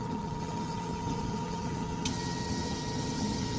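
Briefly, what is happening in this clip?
ASNU fuel-injector test bench running six Bosch 0280158116 injectors on a spray test: a steady mechanical hum and buzz from the bench's pump and pulsing injectors, with a hiss of atomised test fluid.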